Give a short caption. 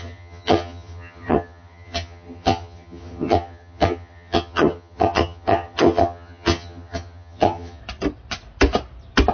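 A hatchet striking wooden stakes.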